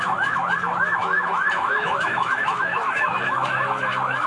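Emergency vehicle siren on a fast yelp, its pitch sweeping up and down about five times a second.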